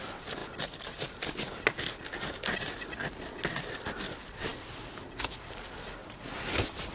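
Irregular rustling, crackling and scraping, like leaf litter and soil being disturbed on a forest floor, with a handful of sharper snaps.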